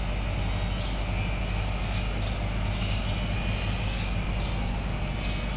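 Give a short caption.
A steady low hum.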